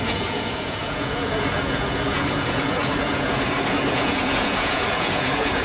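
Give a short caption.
Stick (arc) welding a machined spindle onto a steel trailer axle tube.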